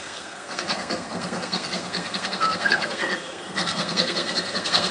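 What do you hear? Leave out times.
A small round scratcher rubbing the coating off a paper lottery scratchcard.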